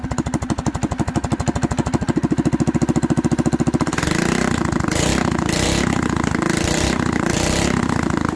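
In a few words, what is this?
minibike engine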